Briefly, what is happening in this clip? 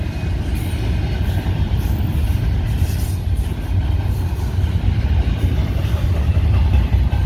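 Double-stack container well cars of a long intermodal freight train rolling steadily past: a continuous low rumble of steel wheels on rail.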